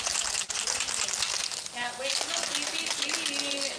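A shaker bottle being shaken, with the whisk ball inside rattling in a fast, steady run of clicks to mix a protein smoothie.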